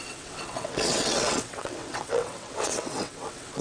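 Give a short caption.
Close-miked eating: slurping seafood jjamppong broth from a small bowl.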